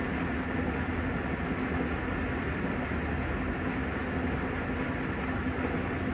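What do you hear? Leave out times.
Panasonic top-loading washing machine in its spin cycle, the tub spinning at speed. A steady motor hum with a constant low tone, unchanging throughout.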